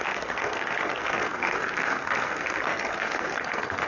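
Audience of delegates applauding.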